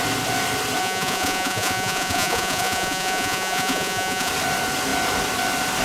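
Kominato Railway KiHa 200 diesel railcar running slowly into a station, its diesel engine and wheels on the rails making a steady, even noise.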